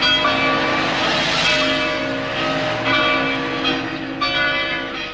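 Church bells ringing in a peal, one struck stroke after another, each ringing on.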